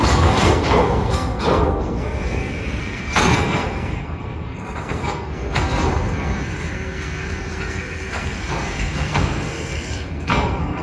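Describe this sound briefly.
Freight cars rolling slowly along a yard track during switching.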